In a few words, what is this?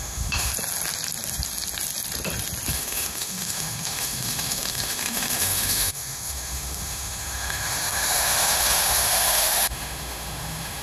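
frying food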